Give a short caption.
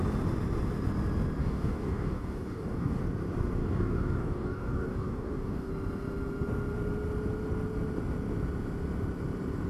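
Honda VFR800's V4 engine pulling away and accelerating.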